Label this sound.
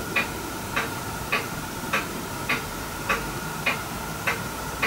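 ticking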